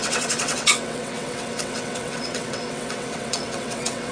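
15 mm ratcheting wrench clicking rapidly as it backs out a brake caliper bracket bolt on a Polaris RZR rear hub; the clicking stops about a second in. After that there is only a steady low hum and a few faint ticks.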